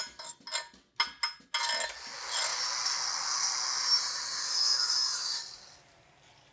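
A chipping hammer striking slag off a steel weld, about seven quick ringing strikes. Then a wire wheel on an angle grinder scrubs the weld bead clean for about four seconds before fading out near the end.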